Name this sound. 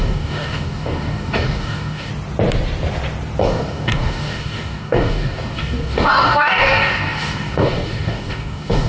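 burpees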